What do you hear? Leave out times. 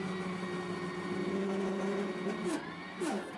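Electric mini loader's hydraulic pump motor whining steadily as the loader arm and bucket are worked.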